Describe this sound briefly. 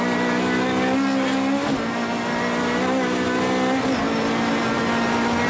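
Honda Civic rally car's engine heard from inside the cabin, running hard under acceleration.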